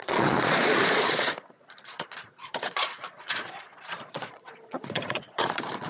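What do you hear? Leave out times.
Angle grinder cutting vinyl siding in three runs.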